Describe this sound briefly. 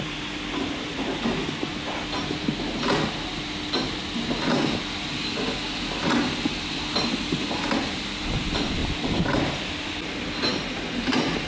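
EMS 1725 cherry pitting machine running.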